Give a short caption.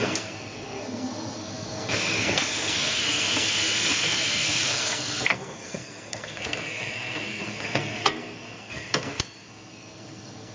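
Malivia pneumatic drilling-and-screwing machine running a test cycle.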